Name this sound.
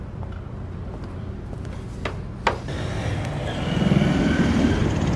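street traffic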